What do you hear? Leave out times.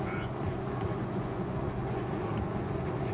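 Steady engine drone and road noise heard inside a vehicle's cabin while it cruises at constant speed on a rough two-lane highway.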